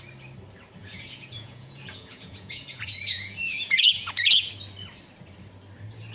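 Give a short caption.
Grosbeak starling (jalak rio-rio) calling.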